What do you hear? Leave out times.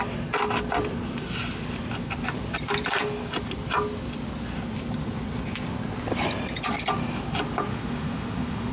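Wrenches clinking and scraping against the metal fittings of a turbo oil drain line as they are tightened, in irregular clusters of short clicks, over a steady low hum.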